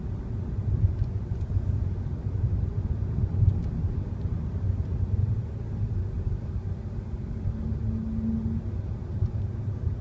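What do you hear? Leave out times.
Car driving, heard from inside the cabin: a steady low rumble of engine and tyre noise.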